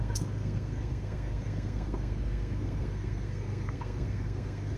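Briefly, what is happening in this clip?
Steady rumble of a car driving, heard from inside the cabin: engine and road noise with a constant low hum.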